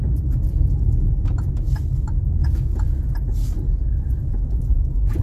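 A car driving along, a steady low rumble from the road and engine, with a few faint clicks and rattles.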